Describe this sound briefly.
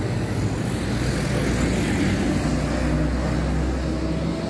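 Street traffic.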